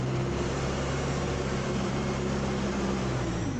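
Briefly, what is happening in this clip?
Forklift engine revving up and down in several bursts.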